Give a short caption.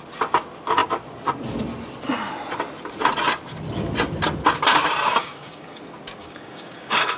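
Thin metal axle heat shield clinking, rattling and scraping against surrounding metal as it is worked free by hand, in irregular bursts.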